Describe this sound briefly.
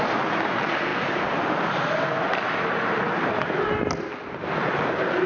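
Ice hockey skates scraping and gliding on the rink ice, a steady noisy scrape, with a few sharp clacks of sticks and puck.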